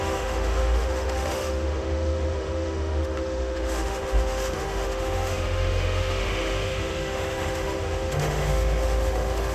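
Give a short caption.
A small electric motor runs steadily with a constant hum, while scraping noise swells and fades as a handheld electric glue-removal tool works over a phone LCD's glass.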